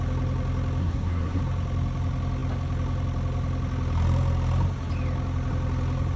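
Tractor engine idling steadily with a low, even engine note that swells slightly about three and a half seconds in.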